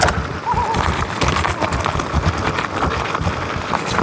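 Onewheel GT riding over rough pavement, heard from a microphone inside the board's rail: the tire's rolling rumble with a dense, irregular clatter of knocks and rattles through the frame, and a short loud burst right at the start.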